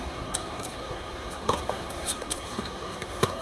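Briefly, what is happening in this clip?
Tennis rally on a hard court: the serve is struck with a short falling grunt.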